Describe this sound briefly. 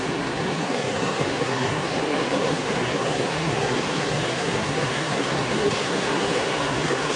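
Freight train of Cemet cement hopper wagons behind a Gama 111Ed electric locomotive rolling past, with the wagon wheels running steadily over the rails.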